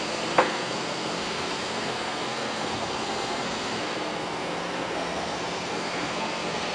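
Steady rushing background noise of the workshop, with one sharp click about half a second in as the metal shaft sleeve and mechanical seal are set down on the steel workbench.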